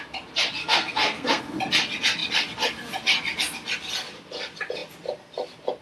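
Flat scraper blade scraping cleaner-softened grease build-up off a painted wooden cabinet door in short, quick strokes. The strokes come thick and fast at first, then thin out and soften in the last few seconds.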